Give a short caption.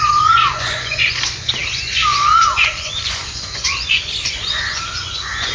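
Morning bird chorus.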